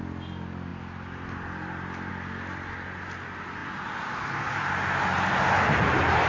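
A road vehicle approaching, its rushing tyre and engine noise swelling gradually from about halfway through to its loudest near the end, over a steady low hum.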